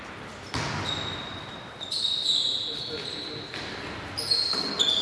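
A basketball game in a gym: a ball bouncing on the court, the first clear bounce about half a second in, and from the middle on a run of short, high sneaker squeaks on the gym floor, with players' voices.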